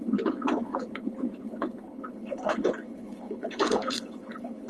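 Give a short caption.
Small waves lapping and slapping against a boat hull, in short irregular splashes, with scattered light ticks and clicks between them.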